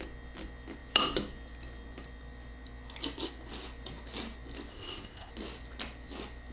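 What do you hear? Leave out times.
A metal spoon clinking and scraping against a ceramic bowl while someone eats, with sharp clinks at irregular intervals over a steady low hum.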